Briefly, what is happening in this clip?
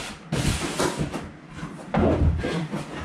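Rustling of plastic packaging and cardboard being handled.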